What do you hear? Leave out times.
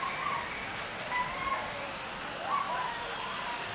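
Steady hiss of water from the heavy rain and flood.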